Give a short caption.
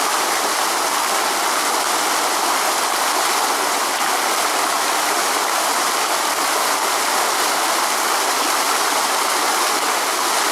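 Steady rushing of running water, an even hiss with little low rumble.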